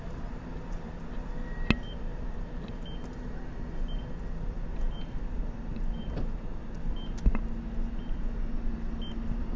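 Pågatåg electric multiple unit standing at the platform, with a steady hum and rumble from its running equipment and a couple of sharp clicks.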